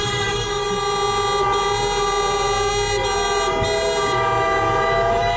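Several car horns held down together, sounding continuously at steady pitches in celebratory honking.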